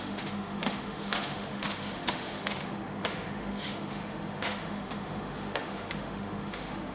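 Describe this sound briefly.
Metal spatulas scraping and tapping on a steel ice cream cold plate as a thin sheet of ice cream is spread and smoothed, giving many sharp clicks and scrapes at an uneven pace. A steady low hum runs underneath.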